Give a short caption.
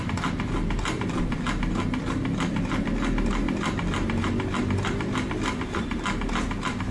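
Homemade soda-can Stirling engine running over a candle flame.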